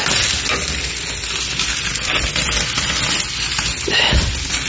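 Chicken thighs sizzling on a grate over very hot charcoal, with fat and barbecue sauce dripping into flare-ups. A couple of light knocks can be heard, the first about a second in and the second near the end.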